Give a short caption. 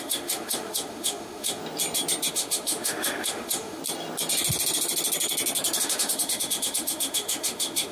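Hub-motor rear wheel spun by hand.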